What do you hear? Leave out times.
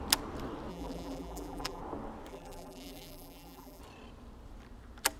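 Baitcasting reel casting a paddle tail swimbait and reeling it back.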